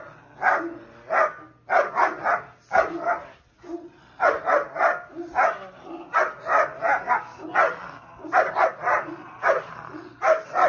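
Large dog barking at a stranger in guard-dog training, straining on its leash, in quick clusters of short, sharp barks with a brief lull about three seconds in.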